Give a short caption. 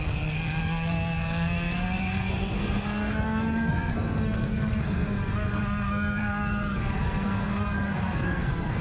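Rotax DSB 100 cc two-stroke kart engine running hard under racing load.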